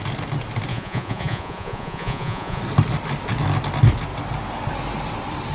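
Hand-stitching leather: a needle and thread being worked and pulled through a small leather piece, with rustling and light scraping handling sounds. There are two sharp knocks about three and four seconds in, and the second is the loudest.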